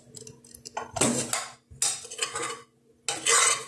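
Metal spoon scraping and clinking against a cooking pan in three short bursts, about a second apart, as fried onion and carrot topping is scraped out onto rice in a stainless steel pot.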